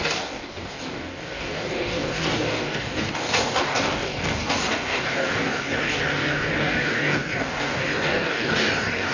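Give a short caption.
Container gantry crane's trolley running along its rails as it carries the spreader from the ship back over the quay, a continuous mechanical rumble with rattling clicks from wheels and rigging.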